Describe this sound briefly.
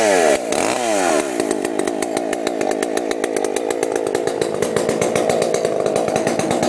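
Gas chainsaw engine running loudly, idling and revved up and down several times, its pitch sweeping up and falling back in quick bursts.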